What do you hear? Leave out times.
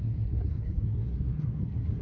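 Motorcycle engine running at low revs, a steady low rumble.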